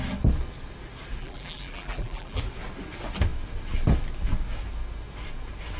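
Handling noise of exhaust heat wrap being wound by gloved hands around a metal exhaust pipe: soft rubbing and rustling, with a few light knocks.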